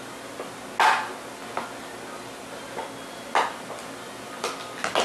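Sharp clicks and knocks from handling toy packaging and doll accessories: the loudest about a second in, a few smaller ones after, and a quick cluster of clicks near the end.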